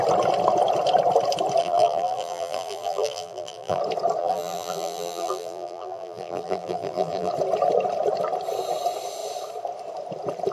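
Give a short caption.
Scuba diver breathing through a regulator, heard from the camera's underwater housing.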